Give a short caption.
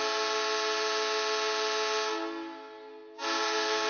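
Greenville Swamp Rabbits' arena goal horn blaring a steady multi-tone chord in repeated long blasts.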